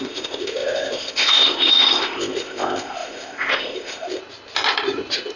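Metal parts and tools clinking and knocking as they are handled, in a string of short separate clinks with a louder cluster about a second in.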